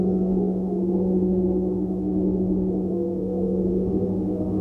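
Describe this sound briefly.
A 36-inch gong played continuously, giving a dense drone of many overlapping low tones with one strong steady hum under them.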